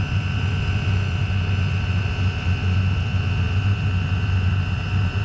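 Chinese diesel heater running hot: a steady low burner rumble with a steady high-pitched whine over it.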